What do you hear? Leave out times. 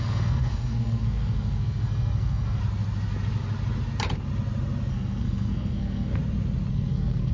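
1986 Jeep Grand Wagoneer's AMC 360 V8 running at idle, a steady low drone.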